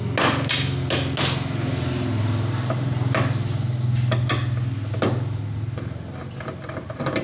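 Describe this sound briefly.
Irregular metal clicks and taps of a screwdriver undoing screws on an LCD TV's sheet-metal chassis, with screws clinking, over a faint low hum.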